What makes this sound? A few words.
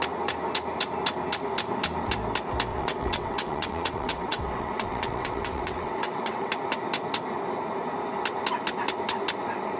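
hammer on anvil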